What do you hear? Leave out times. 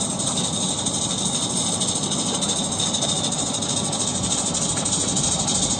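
Coal-fired Roundhouse Billy garden-railway live-steam locomotive running.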